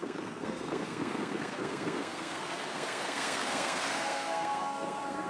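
Waves washing in at the water's edge, with wind buffeting the microphone; a louder wash of surf comes about three and a half seconds in.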